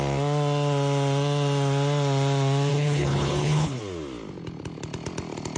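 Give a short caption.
Gasoline chainsaw starting up and revving a few times.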